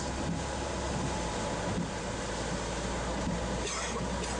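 Steady rush of heavy rain and tyres on a flooded road, heard from inside a moving car, over a low engine and road rumble.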